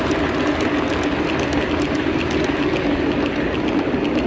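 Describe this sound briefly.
G-scale model train rolling past on outdoor track.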